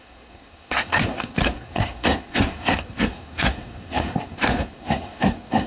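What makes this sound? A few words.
skis in snow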